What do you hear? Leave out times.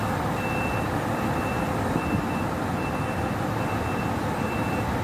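Truck reverse alarm giving a steady run of high, evenly spaced beeps as a Scania 164L 580 V8 backs up, over the steady rumble of its V8 diesel engine.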